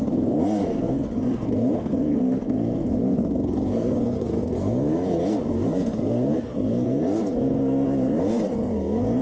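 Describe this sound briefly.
Yamaha YZ250 two-stroke single-cylinder dirt bike engine under load, revving up and down constantly with throttle changes as the bike climbs a steep, rough dirt track.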